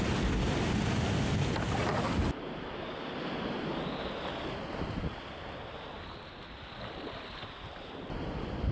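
Whitewater rapids rushing loudly around a kayak running a drop, with water and air buffeting the microphone. About two and a half seconds in, the rush suddenly turns quieter and duller.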